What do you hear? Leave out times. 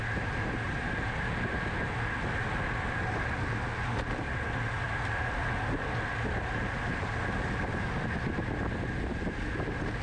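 Steady wind rush over a bike-mounted camera microphone, with the running hum of a road bicycle ridden at race speed.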